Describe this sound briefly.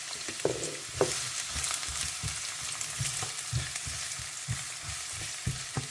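Chopped onion sizzling in hot oil in a nonstick frying pan.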